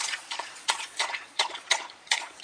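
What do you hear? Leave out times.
A Welsh corgi lapping water from an enamel bowl: a quick, uneven run of wet laps.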